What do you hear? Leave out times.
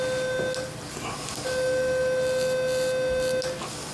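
Activation tone of an Ellman radiofrequency surgery unit.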